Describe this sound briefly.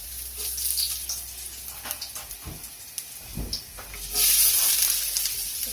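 Julienned ginger sizzling in hot oil in a stainless steel wok.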